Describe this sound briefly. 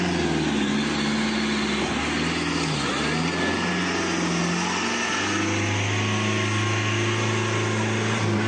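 Off-road competition truck's diesel engine revving hard under load, its pitch rising and falling repeatedly.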